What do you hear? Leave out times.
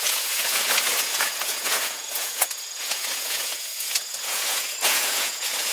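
Dry plant material crackling, snapping and rustling.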